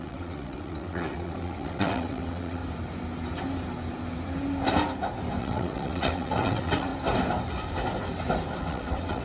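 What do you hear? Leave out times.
Volvo crawler excavator's diesel engine running steadily under load as the bucket scrapes and prises rock, with rocks knocking and clattering throughout.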